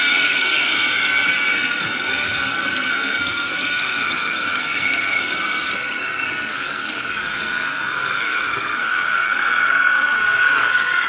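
Heljan ES1 model electric locomotive's DCC sound decoder playing through the model's small speaker: a steady electric-loco whine made of several held tones. It softens through the middle and rises again near the end, and the higher tones change about six seconds in.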